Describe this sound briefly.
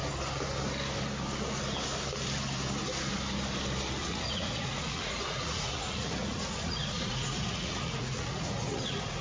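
Woodland ambience: a steady low hum under a few faint, high bird chirps, broken by several sharp clicks or snaps.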